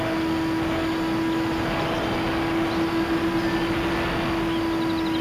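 Electric motors and propellers of a Dynam Skybus DC-3 model airplane in flight, heard from on board: a steady drone with rushing air noise. The drone wavers briefly near the middle.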